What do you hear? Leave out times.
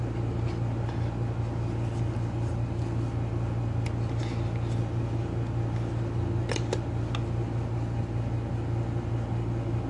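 Steady low hum of a running fan.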